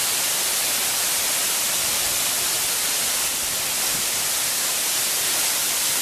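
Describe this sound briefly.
A tall multi-strand waterfall falling onto rocks: a loud, steady, even rush of water, strongest in the hiss range, with no change.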